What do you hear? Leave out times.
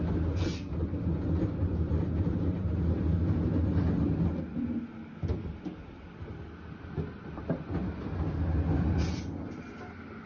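Belt-driven circular log saw and its electric motor running with a steady low hum while short lengths of log are cut, with a few sharp cracks spread through.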